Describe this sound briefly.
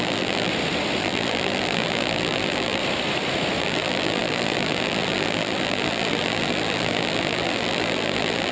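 Tiger Moth biplane in flight: its engine and propeller run steadily, heard from a wing-strut camera in the open airstream, so heavy wind rush mixes with the engine note.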